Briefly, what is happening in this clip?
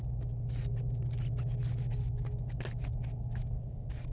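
Irregular scraping and clicking from a phone being handled and carried while walking, over a steady low hum.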